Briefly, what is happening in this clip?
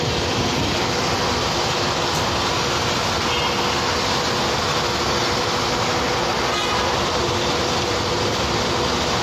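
Electric trams at a street stop: a steady running hum with street noise.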